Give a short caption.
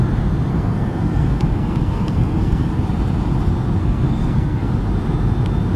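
Steady cabin noise inside a Boeing 757-200 on final approach: jet engine and airflow rumble, mostly low and unchanging.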